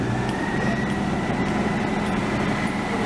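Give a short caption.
Narrow-gauge Mk48 diesel locomotive running, its engine giving a steady low drone and a steady high whine.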